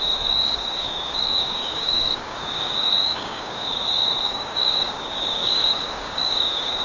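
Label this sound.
cricket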